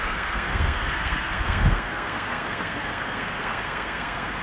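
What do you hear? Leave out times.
A steady hiss of background noise.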